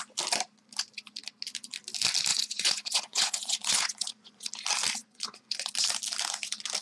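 Foil wrapper of a 2012-13 Upper Deck Artifacts hockey card pack being torn open and crinkled by hand, a run of irregular crackles and rips.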